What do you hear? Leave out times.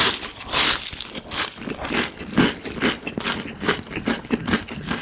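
Close-miked biting and chewing of crispy fried chicken.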